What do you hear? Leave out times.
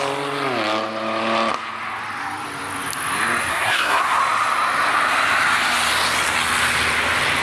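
Cars passing at speed on a race circuit.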